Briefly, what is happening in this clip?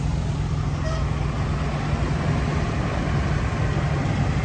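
Semi-truck diesel engine running steadily at low revs.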